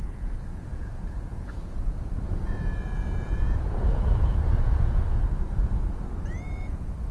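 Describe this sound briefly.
Airflow buffeting the microphone in flight, with a paragliding variometer (Flymaster) sounding over it.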